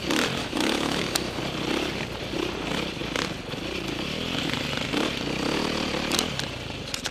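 KTM 530 dirt bike's single-cylinder four-stroke engine running with the revs rising and falling as the throttle is worked, with scattered clicks and knocks from the bike over rough ground.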